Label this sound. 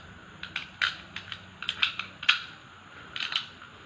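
transmission parts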